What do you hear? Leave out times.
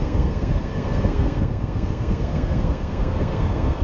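Kawasaki Ninja 300's parallel-twin engine running under way, largely buried in steady wind and road noise.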